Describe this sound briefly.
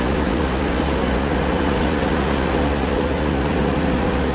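Steady turbine drone of a Boeing 757 jet airliner running during pushback, with a steady hum.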